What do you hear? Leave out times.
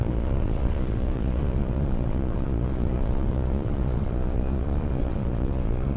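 Motorcycle riding at road speed: the engine runs steadily under a heavy, continuous rush of wind on the microphone.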